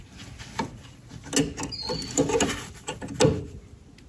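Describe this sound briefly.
Small, irregular metal clicks and taps of a DeWalt DW734 planer knife being set back onto the cutterhead's locating pins by hand.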